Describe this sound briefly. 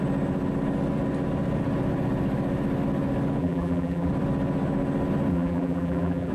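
Mercedes-Benz O530 Citaro bus's Daimler OM906hLA six-cylinder diesel engine running at a steady, unchanging speed, heard from inside the passenger saloon. It is a constant drone with a few steady whining tones over it.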